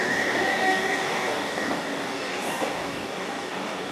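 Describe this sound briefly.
An approaching train's wheels squealing on curved track: several high, slightly wavering tones over a steady rail rumble.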